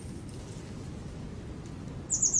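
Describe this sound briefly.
Small birds calling.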